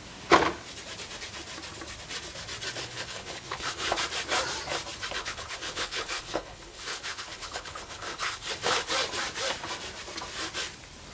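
A cloth rubbed briskly back and forth along a leather-covered sword scabbard, polishing it, in quick rhythmic strokes that come in several bursts. There is one sharp knock just before the rubbing starts.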